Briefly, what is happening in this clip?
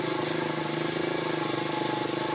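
Apollo 125cc pit bike's single-cylinder four-stroke engine pulling the bike along, heard from the rear fender.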